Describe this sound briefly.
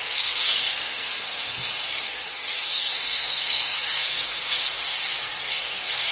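Harsh, steady hissing rasp of brickwork being abraded by a hand-held tool, rising and falling in intensity as the tool works the brick face and joints.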